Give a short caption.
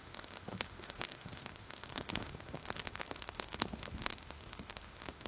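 Steady rain falling.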